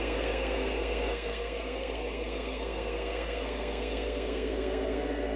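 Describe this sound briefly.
Spray-foam insulation rig's machinery running with a steady, unchanging low hum and drone while polyurethane foam is sprayed inside the bus.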